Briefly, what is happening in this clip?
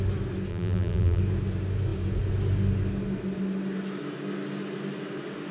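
Buzzing of a colony of honeybees at their nest in a tree trunk, a steady hum.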